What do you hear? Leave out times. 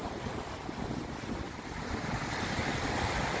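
Small waves breaking and washing up a sandy shore.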